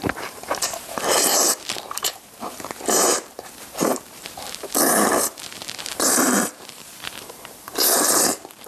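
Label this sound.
noodle slurping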